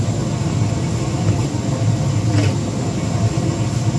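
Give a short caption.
Steady low background hum and hiss with a few faint clicks; no loud event stands out.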